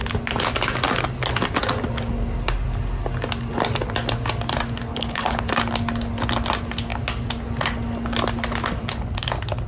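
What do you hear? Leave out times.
Plastic Sadia Salamitos snack bag crinkling and crackling as fingers twist and pull at it. The wrapper is hard to tear open.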